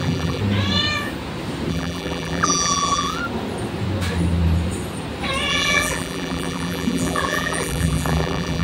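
Young kitten mewing: about five short, high-pitched mews a couple of seconds apart, one ending in an upward lilt.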